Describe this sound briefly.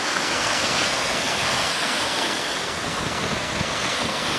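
Small lake waves breaking and washing up the sand in steady, swelling surges.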